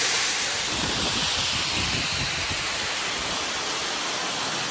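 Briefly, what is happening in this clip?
Steady rushing of a mountain waterfall pouring down a rock face, with wind buffeting the microphone in low gusts.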